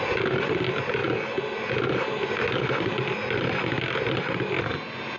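Electric hand mixer running, its wire beaters rattling against a plastic bowl as they beat margarine, egg yolk, milk powder and cornstarch into a crumbly cookie dough. Near the end there is a click and the motor starts to spin down, falling in pitch.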